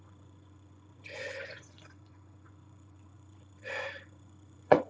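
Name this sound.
slurping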